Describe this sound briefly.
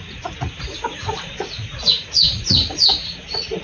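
Guineafowl calling.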